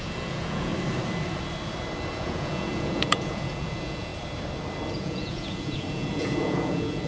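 TGM6D diesel-hydraulic shunting locomotive running, a steady engine drone as it slowly moves wagons along the track, with faint steady high whines. A single sharp metallic clank a little over two and a half seconds in.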